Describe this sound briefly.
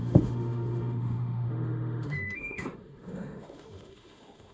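Microwave oven heating at 600 watts: a few short button beeps as it is set.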